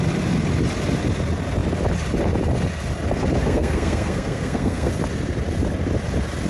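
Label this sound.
combine harvester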